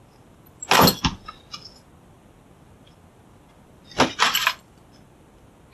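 Small metal keys jangling and clicking as they are handled, in two short bursts about a second in and about four and a half seconds in, with a few faint ticks near the end.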